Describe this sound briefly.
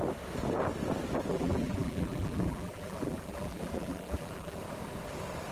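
Car driving slowly, heard from inside the cabin: a steady low rumble of engine and road noise.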